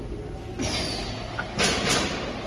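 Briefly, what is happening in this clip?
Wood pallet nailing machine working: sharp clanks and knocks over a steady low hum, with high squeals that fall in pitch.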